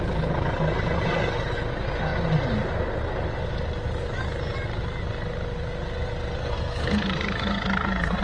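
Airbus EC135 helicopter flying overhead: steady rotor and turbine noise with a faint steady whine.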